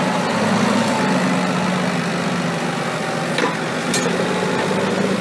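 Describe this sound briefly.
New Holland tractor's diesel engine running steadily under load while pulling a reversible plough through the soil.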